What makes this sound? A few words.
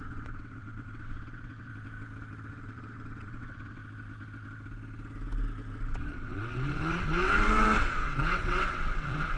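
snowmobile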